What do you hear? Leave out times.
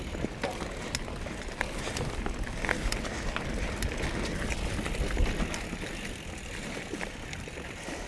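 A 2017 Trek Remedy 7 mountain bike ridden along a dirt trail.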